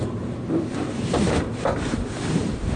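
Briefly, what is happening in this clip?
Enamelled cast-iron skillet set on an oven's wire rack and the rack pushed in: a few metallic clanks and scrapes.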